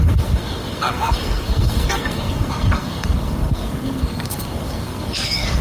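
Gulls calling: short cries scattered through, and one longer call that falls in pitch near the end, with a low buffeting in the first half second.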